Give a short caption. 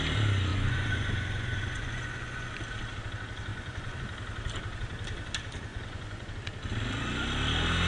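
ATV engine running at low speed over a rough trail.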